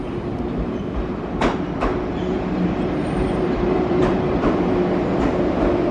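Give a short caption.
Ex-JNR 413/455-series electric train pulling in along a station platform.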